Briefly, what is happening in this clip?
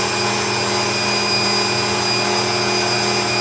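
Bosch Compact 400-watt stand mixer running, its motor giving a steady whine as it creams butter and sugar into a crumbly mixture.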